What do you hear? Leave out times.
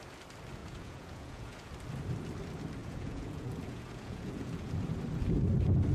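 Steady heavy rain hissing.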